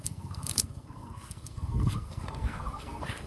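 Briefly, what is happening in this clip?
A freshly caught fish flopping on wet grass and mud.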